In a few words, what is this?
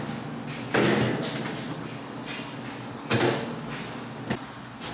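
refrigerator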